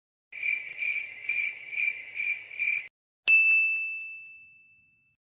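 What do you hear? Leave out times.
A short low thump.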